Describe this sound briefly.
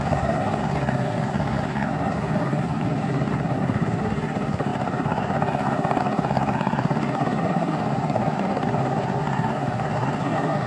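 Two-wheel walk-behind tractor's single-cylinder diesel engine running steadily under load as it pulls a plough through a flooded rice paddy.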